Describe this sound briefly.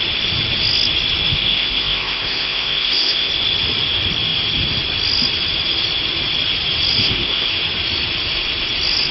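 Night chorus of crickets: a steady, high-pitched trill.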